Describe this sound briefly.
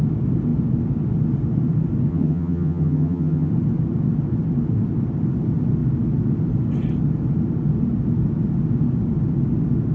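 Steady low rumble of an Airbus A330-200 in flight, engine and airflow noise heard inside the passenger cabin over the wing.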